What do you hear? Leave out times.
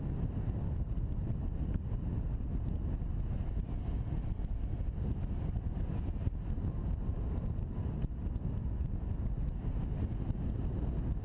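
Steady, loud wind noise from airflow rushing over the microphone of a wing-mounted camera on a hang glider in flight, heaviest in the low end.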